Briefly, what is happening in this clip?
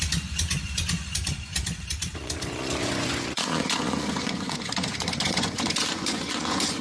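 Motorcycle engine running and revving.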